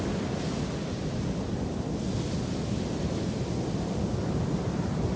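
Ocean surf breaking and washing up onto a sandy beach: a steady, even rushing of waves.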